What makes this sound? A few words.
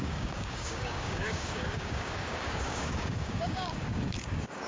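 wind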